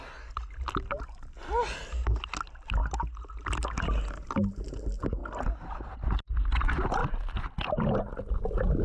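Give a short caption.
Water gurgling and sloshing around an underwater camera, in irregular swells over a constant low rumble, with frequent short knocks and clicks from the gear and water moving against the housing.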